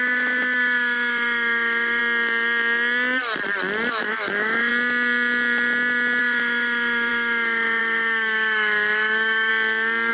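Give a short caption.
Two-stroke Stihl chainsaw running at high revs under load as it rips lengthwise through a squared log in a freehand milling cut.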